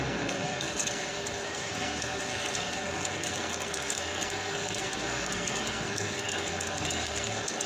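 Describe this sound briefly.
Stick welding on the steel of an excavator boom.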